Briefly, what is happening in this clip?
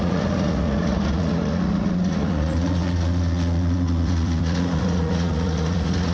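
City transit bus heard from inside the passenger cabin: engine and drivetrain running with a steady low hum and whining tones that slide up and down in pitch as the bus changes speed.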